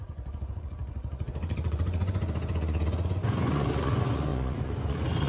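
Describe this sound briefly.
Royal Enfield Bullet's single-cylinder four-stroke engine running under way, its low, even exhaust beat carrying steadily.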